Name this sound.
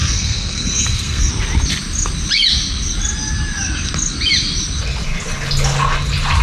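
birds, water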